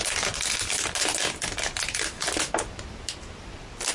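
Small plastic drill bag crinkling and rustling in the hands, dense for the first two and a half seconds or so, then dying down to a couple of faint ticks near the end.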